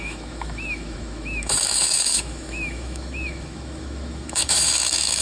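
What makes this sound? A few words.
arc welder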